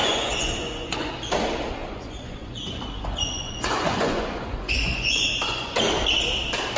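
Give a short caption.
Doubles squash rally: the hard rubber ball cracks off racket strings and smacks against the court walls and floor in an irregular run of sharp hits, each with a short ring. Short squeaks of court shoes on the hardwood floor come between the hits.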